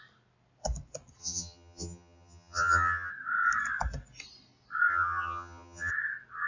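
Computer keyboard keys clicking as a file name is typed, in short runs over the first four seconds, with one more click near the end. A run of short, evenly repeated calls sounds faintly in the background.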